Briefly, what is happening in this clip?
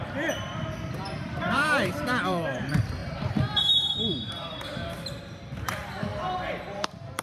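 Game sounds of indoor basketball in a large gym: players' and spectators' voices calling out, a few sneaker squeaks on the hardwood, and the ball bouncing.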